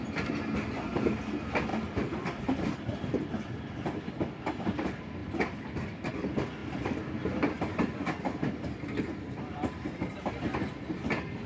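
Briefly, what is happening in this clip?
Pakistan Railways passenger coaches rolling past close by as the train pulls out of the station, a steady rumble with wheels clacking over the rail joints.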